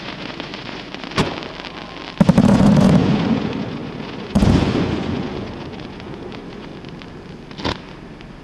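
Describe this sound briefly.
Fireworks display.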